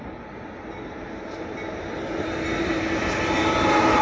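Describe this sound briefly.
Approaching Union Pacific diesel freight locomotives.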